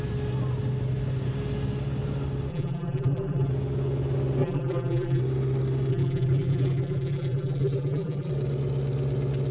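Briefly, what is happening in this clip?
Ferrari 348's V8 engine running at a steady, unchanging speed, one even note with no revving.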